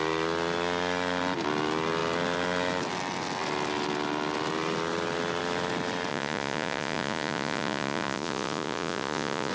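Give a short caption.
Yamaha R3's 321 cc parallel-twin engine at race pace, its pitch climbing and dropping several times with sudden steps at the gear changes as the bike accelerates and slows for corners, over a steady wind rush.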